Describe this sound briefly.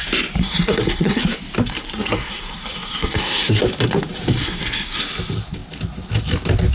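Irregular knocks, taps and rubbing of wooden ceiling cladding boards being handled and pushed into place against the boards already fitted.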